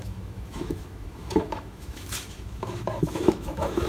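Handling noises: scattered light knocks and rubbing as sneakers and a cardboard shoebox are moved about on a wooden floor.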